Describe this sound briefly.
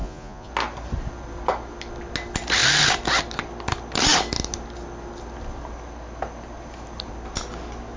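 A cordless drill being handled while a hole saw is fitted into its chuck: scattered clicks and a few brief bursts from the drill.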